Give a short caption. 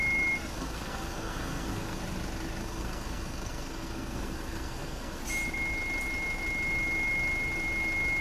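A white van's engine running close by.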